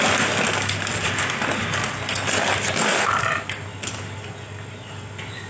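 Plastic drinking straws crinkling and rustling as they are handled and pressed together, with a louder crackle a little over two and a half seconds in, then quieter.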